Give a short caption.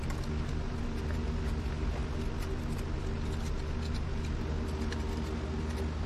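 A steady low mechanical hum, like a motor running, with faint scraping and clicking of a steel tuckpointing trowel working mortar into a block wall joint.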